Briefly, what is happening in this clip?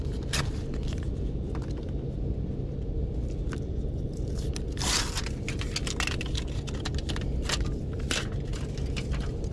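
Foil tape crinkling and crackling as its backing is peeled off and it is handled and pressed onto an air-leaking duct plenum, in many short scrapes and crackles.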